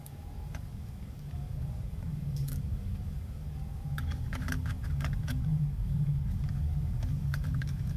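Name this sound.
optical drive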